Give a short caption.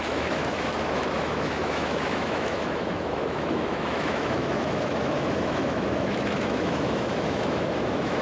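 Motorboat running through water: a steady rush of water and wind with a low, even engine drone underneath.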